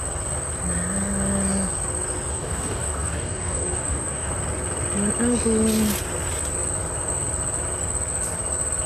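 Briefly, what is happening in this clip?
A steady, high-pitched insect drone over a low rumble.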